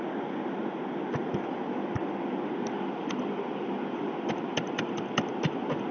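Scattered clicks of a computer keyboard and mouse over a steady background hiss: a few isolated clicks, then a quicker run of them about five seconds in.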